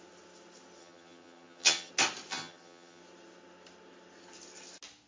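Dishes being washed in a stainless-steel sink: three sharp clinks of crockery against the sink about one and a half seconds in, over a steady hiss that stops suddenly near the end.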